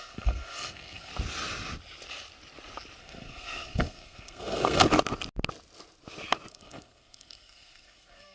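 Rescuers in immersion suits crawling and sliding on ice: suit fabric rustling and scraping over the ice, with scattered knocks, loudest in a burst about five seconds in.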